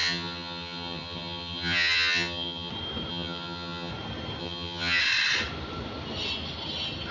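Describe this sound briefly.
Kobelco SK200 hydraulic excavator's diesel engine running steadily as it digs.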